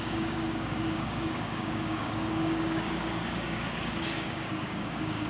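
Steady engine and road noise from a motorcycle riding in town traffic close beside a truck, with a steady droning tone. A brief hiss comes about four seconds in.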